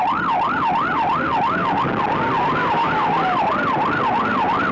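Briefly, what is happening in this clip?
Police car siren in a fast yelp.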